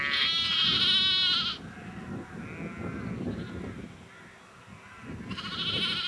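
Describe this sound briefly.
Sheep bleating over and over.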